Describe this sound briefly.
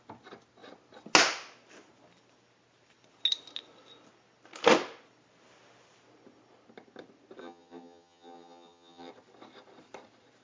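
Metal hand tools handled and set down on a metal workbench.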